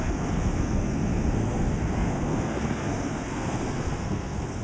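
Ocean surf breaking and washing through the shallows: a steady rush of water.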